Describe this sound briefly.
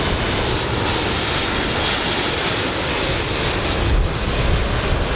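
Airbus A400M's four TP400 turboprop engines and eight-bladed propellers droning and whining as the aircraft flies past low.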